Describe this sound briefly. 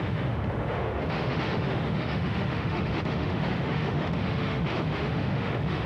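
Artillery barrage: a loud, continuous rumble of many overlapping blasts, with no single shot standing out.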